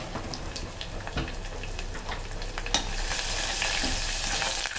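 Tempering of cumin, urad dal, dried red chillies, curry leaves and garlic frying in hot oil in a steel pot: a sizzle with scattered pops and crackles. About three seconds in there is a click, and the sizzle turns louder and denser.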